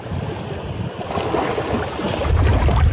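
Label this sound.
ocean waves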